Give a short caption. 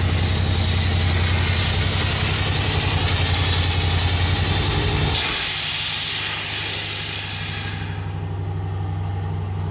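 Abrasive sandblasting from a pressure blast pot's nozzle: a loud, continuous hiss over a steady low mechanical hum.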